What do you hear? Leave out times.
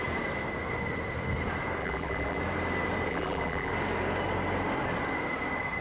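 Subway train's steel wheels squealing against the rails.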